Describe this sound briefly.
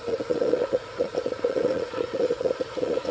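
Small espresso machine brewing, coffee spluttering into a glass carafe as a steady, unevenly flickering rush.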